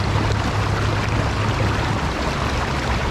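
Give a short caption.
Shallow river rushing over rocks in a riffle.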